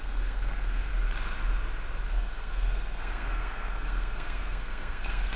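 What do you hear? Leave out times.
Steady low rumble in a gymnasium.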